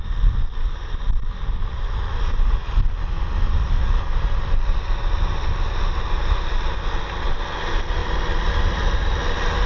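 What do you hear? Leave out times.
Kubota M6040SU tractor's diesel engine running under load as it pulls a disc plough through dry, cloddy field soil.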